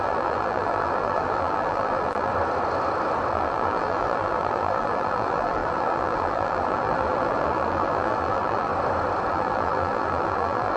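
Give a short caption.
Steady engine and road noise heard inside a camper's cab while it drives along a highway.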